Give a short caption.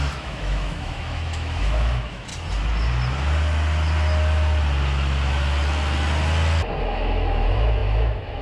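A farm tractor's diesel engine running, heard close with a heavy low rumble.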